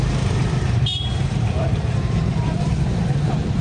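A steady low rumble and hum, with a brief high ring about a second in.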